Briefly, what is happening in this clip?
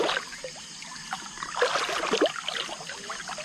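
Water splashing and swishing in irregular bursts as someone wades through weedy, waist-deep water.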